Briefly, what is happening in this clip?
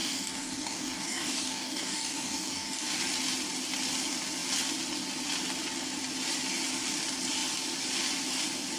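Mushrooms sizzling in a frying pan over a steady hum.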